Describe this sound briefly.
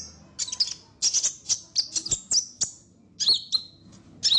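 Crimson sunbird (burung konin) singing: rapid strings of high-pitched chirps and twitters in phrases.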